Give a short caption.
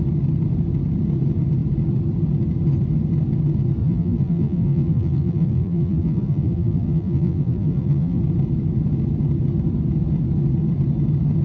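Steady low drone inside the cabin of a Boeing 747-8i, from its engines and the rush of air, with no change in pitch or level.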